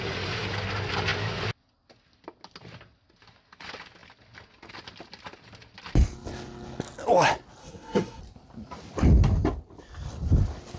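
Small electric concrete mixer running with a steady hum for about two seconds, then cutting off suddenly. In the second half, several heavy thumps and scrapes from working the mixed concrete into a wheelbarrow.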